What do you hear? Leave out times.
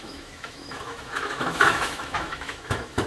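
Water pouring and dripping down through a leaking ceiling from the deck above, a steady faint splashing.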